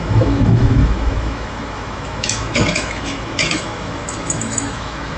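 Light clicks and clinks of metal wire puzzles being handled, in a few small clusters from about two to four and a half seconds in, over near silence.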